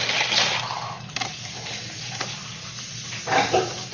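A red cup's rim being pressed and twisted in a dish of Tajín chili-lime seasoning, a grainy, gritty hiss for about the first second and a half that cuts off abruptly. A softer steady hiss follows, with a few light knocks near the end.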